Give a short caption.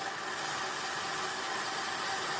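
Vertical milling machine running, its spindle turning an end mill that plunges into a paper-covered plastic blank, with the cutting sound coming and going as the tool is fed in and backed out.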